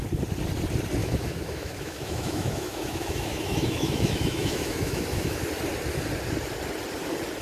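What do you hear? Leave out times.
Strong wind buffeting the microphone in gusts, over sea waves washing and breaking against a rock breakwater.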